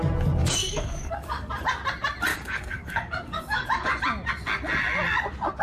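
A domestic cat making a rapid run of short, clucking calls, several a second, starting about a second in.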